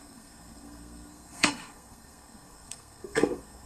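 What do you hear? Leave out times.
Kitchen knife cutting a tomato on a plastic cutting board: four separate short knocks of the blade against the board.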